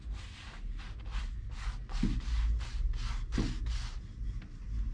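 Thin spring roll wrapper rubbed and pushed around on a dry, unoiled cast-iron pan, a rhythmic dry scraping of about four strokes a second.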